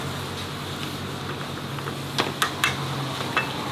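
Pasta frying in a pan over a gas burner, with a steady sizzle and a low hum, and a few sharp metal clinks of tongs against the pan a little past halfway.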